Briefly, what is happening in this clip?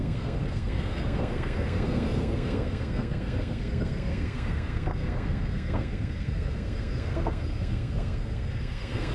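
Wind buffeting the microphone with steady tyre roar as a Trek Roscoe 9 mountain bike rolls fast down a dirt flow trail, with short rattles and knocks as it runs over bumps.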